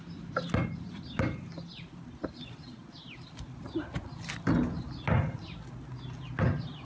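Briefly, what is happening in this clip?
A basketball bouncing.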